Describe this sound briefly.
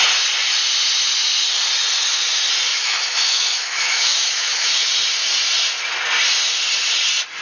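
Abrasive blaster with a 6 mm tungsten carbide nozzle firing crushed glass from a pressure pot fed by a diesel compressor: a loud, steady hiss of air and grit.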